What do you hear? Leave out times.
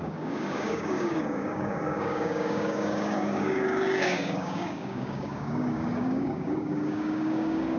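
High-performance car engines revving and accelerating away, the pitch climbing and dropping several times through throttle blips and gear changes.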